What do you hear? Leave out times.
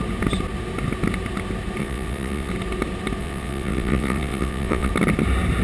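Flight-deck noise of an Airbus A330-200 taxiing: a steady hum and low rumble from the engines at taxi power and the aircraft's systems. Scattered short knocks and rattles come through as it rolls over the apron.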